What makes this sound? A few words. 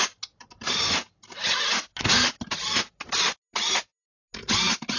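cordless power tool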